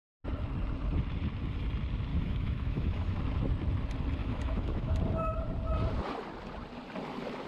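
Wind buffeting the microphone and mountain-bike tyres rolling over a dirt and gravel trail, a steady rumbling noise that starts abruptly about half a second in. The low rumble drops away about six seconds in, and there are two short squeaks shortly before.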